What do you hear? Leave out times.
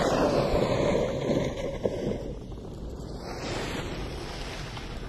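Wind buffeting the microphone.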